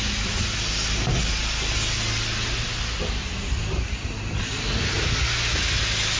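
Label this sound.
machine hum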